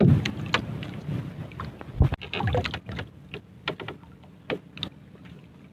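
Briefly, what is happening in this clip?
Knocks and bumps against the hull of a small paddle boat as a handline is worked over the side.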